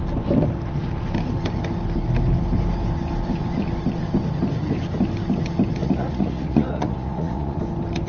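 A boat motor running steadily with an even hum, and a brief louder sound near the end.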